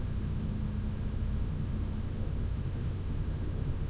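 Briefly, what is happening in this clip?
Steady low background rumble with a faint hum, unchanging throughout.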